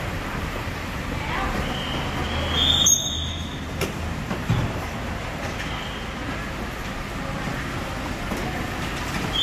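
Steady low rumble of vehicles idling in a covered airport pick-up bay, with a few short high-pitched tones, the loudest about two and a half seconds in, over faint voices.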